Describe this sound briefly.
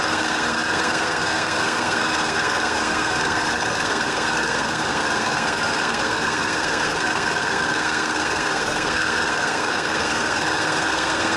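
Honda Odyssey FL350R buggy's single-cylinder four-stroke engine running steadily under way, its pitch and loudness nearly constant throughout.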